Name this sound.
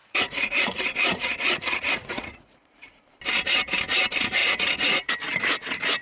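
saw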